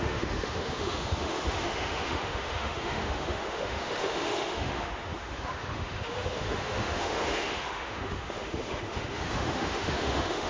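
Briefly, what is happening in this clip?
Wind buffeting the microphone over choppy sea water.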